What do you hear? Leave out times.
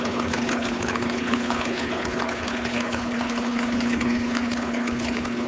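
Model railway locomotive running along the track, with a steady motor or sound-decoder hum and irregular light clicking of wheels over the rails.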